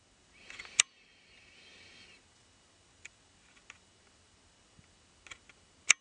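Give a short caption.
Sharp, isolated clicks.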